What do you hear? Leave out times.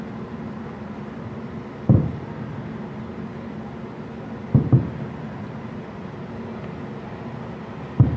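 Aerial firework shells bursting far off.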